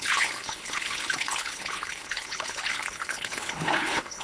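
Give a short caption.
Water pouring steadily from a plastic jug's spout onto garden soil, splashing and trickling as it floods and pools around the plants.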